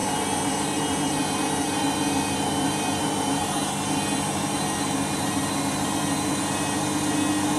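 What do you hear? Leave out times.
Candy Grand'O Vita 7 kg front-loading washing machine spinning its drum at speed, the load running fairly balanced: a steady motor whine, slightly wavering in pitch, over a constant rushing hum.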